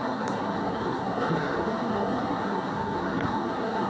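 Steady low background hum with a few faint small clicks, the loudest about three and a half seconds in, from wire leads being handled and pushed into a plastic solderless breadboard.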